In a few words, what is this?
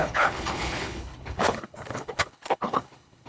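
pipe fittings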